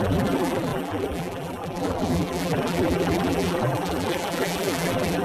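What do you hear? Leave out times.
Ocean surf.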